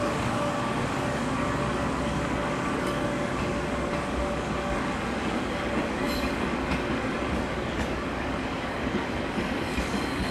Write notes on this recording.
Beside the railway, Train traveling through, Sony Hi-MD MZ-RH1, Rode NT4